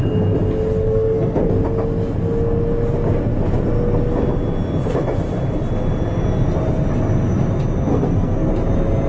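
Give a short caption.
521-series electric multiple unit running along the line, heard from inside the driver's cab: a steady rumble of wheels on rail.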